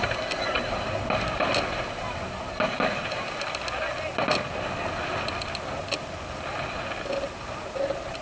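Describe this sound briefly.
Firework display.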